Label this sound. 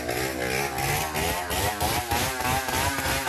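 motorcycle engine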